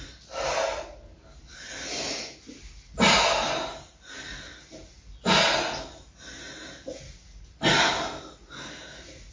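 A woman breathing heavily through a set of crunches, with a forceful breath about every two seconds.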